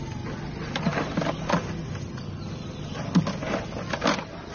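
Gill net being hauled by hand into a canoe: several short knocks as the net and the catch in it strike the hull, the loudest about three and a half seconds in. A steady high-pitched whine runs underneath.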